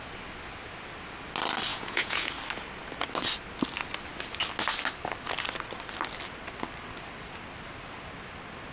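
A wooden butter knife scraping jam across crisp toasted bread: irregular crackly scrapes, the loudest about one and a half seconds in, thinning out after the middle.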